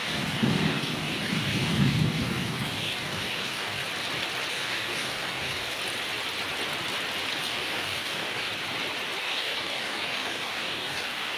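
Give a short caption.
Heavy rain pouring steadily onto corrugated tin roofs and a yard.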